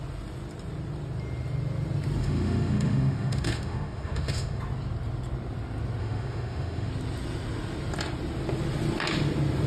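Several sharp metal clicks, about half a dozen spaced irregularly and loudest about three and a half seconds in and near the end, as pliers work at the spring and metal frame of a copier fuser unit. A steady low rumble sits underneath.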